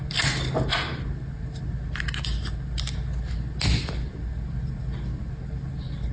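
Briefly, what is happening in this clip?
Small clicks and taps of a hard plastic wireless microphone receiver and USB-C adapter being handled and fitted together.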